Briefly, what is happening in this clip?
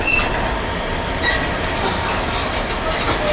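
Freightliner bogie coal hopper wagons (HHA type) rolling steadily past.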